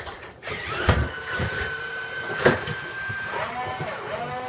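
Radio-controlled toy excavator and loader electric motors whining in a steady high tone that bends down and up again near the end as they are worked, with a sharp clunk about a second in and another near the middle.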